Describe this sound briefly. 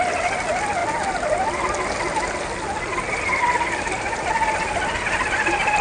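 A 1/10-scale RC rock crawler's brushless electric motor and gearbox whine, rising and falling with the throttle as the crawler climbs rocks in a shallow creek. Its tyres splash through the water in bursts.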